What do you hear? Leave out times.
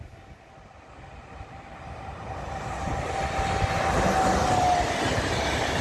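Siemens EU44 Husarz electric locomotive hauling an express passenger train through at speed.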